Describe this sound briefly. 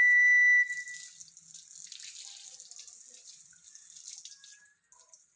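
Black-capped lory giving short, wavering chattering calls.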